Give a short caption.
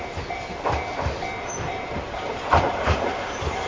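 Alpico Kamikochi Line 20100-series electric train with a Toyo IGBT-VVVF inverter pulling into a station: its wheels click and knock over the rail joints, and the inverter's whine falls steadily in pitch as it brakes. A fast repeating bell-like alarm tone rings throughout.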